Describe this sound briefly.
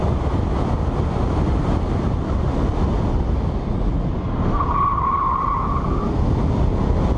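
Car driving hard through an autocross course, its engine and wind on an outside-mounted camera's microphone making a steady rushing noise.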